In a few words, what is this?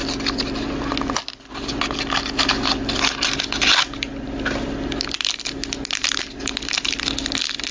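foil wrapper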